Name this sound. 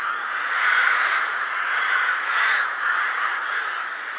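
rook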